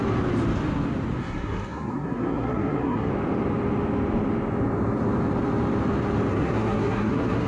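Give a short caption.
Front-end loader garbage truck's engine running steadily at a raised speed.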